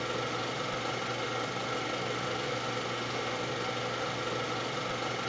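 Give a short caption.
Film projector running: a steady mechanical whirr with several constant tones, unchanging throughout.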